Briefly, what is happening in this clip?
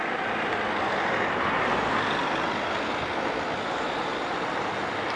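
Eurocopter EC135 helicopter in flight.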